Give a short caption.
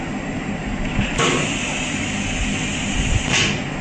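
Automatic through-hole component insertion machine running.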